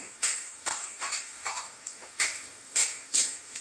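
A handful of soft, irregular clicks and taps, about eight in four seconds, over quiet room tone.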